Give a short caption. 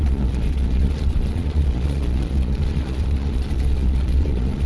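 Car cabin noise while driving on a wet road: a steady low rumble of engine and tyres.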